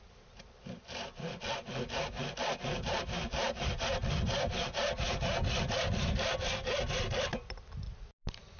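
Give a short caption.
Handsaw cutting a wooden board in quick, even back-and-forth strokes.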